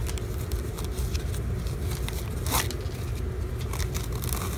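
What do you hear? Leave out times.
Flat woven shoelaces being pulled and looped while a shoe is tied: faint, scattered rustles and scrapes.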